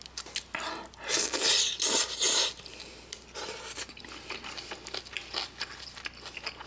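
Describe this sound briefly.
A person chewing and biting into fried pork in kimchi sweet-and-sour sauce with melted mozzarella (gimpi-tang), with many small, irregular wet mouth clicks and smacks.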